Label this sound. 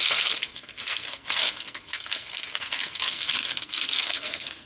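plastic packaging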